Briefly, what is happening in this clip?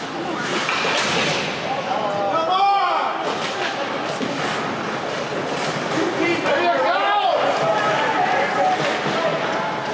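Ice hockey game in play in an indoor rink: repeated thuds and knocks of the puck, sticks and players against the boards, with spectators' voices calling out.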